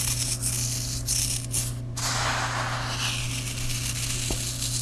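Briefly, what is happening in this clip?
Fine sand trickling from fingers into a metal tin, a soft hiss that comes in several pours with short pauses between.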